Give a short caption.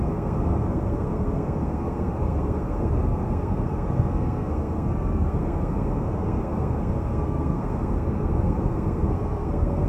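Car driving at highway speed: a steady low rumble of road and tyre noise.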